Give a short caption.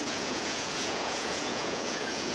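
Union Pacific auto rack freight cars rolling past close by: a steady, loud rumble and rattle of steel wheels on rail and the cars' bodies, with no locomotive in the picture.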